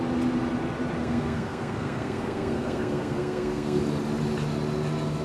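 Steady city traffic noise with a low vehicle engine hum, whose pitch shifts about halfway through.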